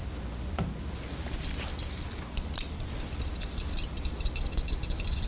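Glass test tube clinking and rattling in a metal wire test-tube holder as it is handled and shaken to dissolve the salt into a solution. There is one sharp clink about two and a half seconds in, then a quick run of light metallic jingles.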